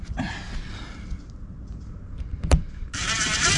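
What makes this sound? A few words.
impact drill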